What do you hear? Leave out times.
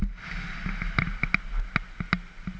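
Mountain bike rolling fast down a dirt and gravel trail. The frame, chain and parts rattle and knock over the bumps in quick clusters over a steady rumble of tyres and wind on a helmet-mounted camera.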